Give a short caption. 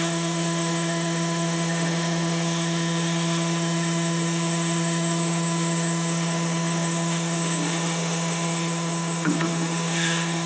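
A 4-axis CNC router's spindle runs steadily while a long, thin bit carves a foam sculpture: a steady whine with a hiss of cutting.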